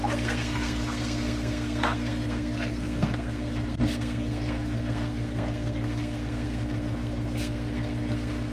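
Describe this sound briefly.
Hang-on-back aquarium filters running: a steady splash and trickle of water falling back into the tank over a low, steady motor hum.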